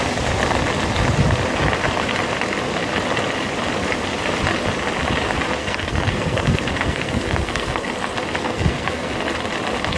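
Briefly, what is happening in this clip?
Wind rushing over the microphone while riding an electric bike, a steady noise with gusty low rumbling and scattered small crackles.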